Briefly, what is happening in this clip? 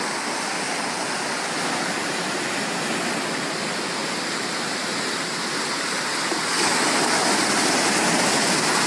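Ocean surf breaking and washing up a sandy beach in a steady rush.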